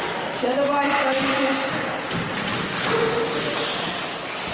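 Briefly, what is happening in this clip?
Squash ball struck by racquets and slamming into the court walls in rallies: repeated sharp thuds that echo in the enclosed court.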